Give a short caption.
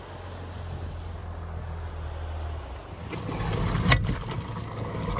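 Jon boat's outboard motor running with a steady low hum.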